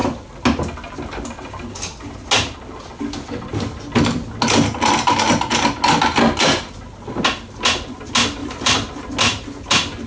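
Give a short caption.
Bar clamps being tightened and adjusted on a glue-up of Douglas fir boards.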